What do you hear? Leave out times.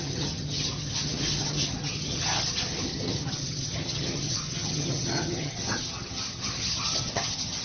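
Three-month-old fattening pigs grunting in their pen while water from a hose sprays over them.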